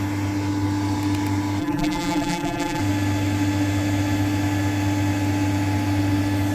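Cooling fan of a 1 kW VHF linear amplifier running steadily after power-on, a constant whirring rush over a low hum with a steady tone.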